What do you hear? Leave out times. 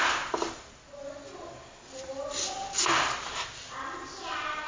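Kitchen knife slicing through bamboo shoots and striking the cutting board.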